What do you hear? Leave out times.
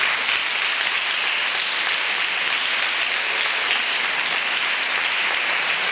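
Audience applause, breaking out abruptly a moment in and continuing steadily.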